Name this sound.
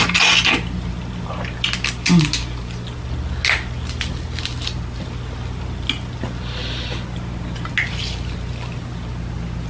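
eating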